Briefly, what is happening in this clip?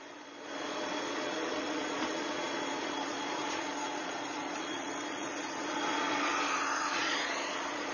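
Kirby G7 Ultimate upright vacuum cleaner running steadily with its hose attached: a steady motor whine with one held tone.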